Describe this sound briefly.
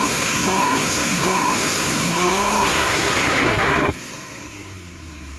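Suzuki Futura 1.5's engine being blipped on the throttle, the revs rising and falling in a quick, even rhythm.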